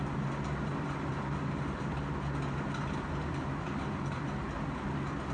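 Steady low background hum with an even noise floor and no speech, with faint clicks near the start and about two and a half seconds in.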